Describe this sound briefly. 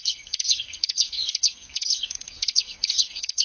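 Bar-winged prinia (ciblek) singing.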